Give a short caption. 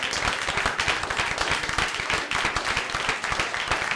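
Audience applauding steadily throughout.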